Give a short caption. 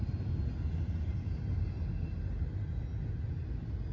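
Double-stack intermodal container train rolling past.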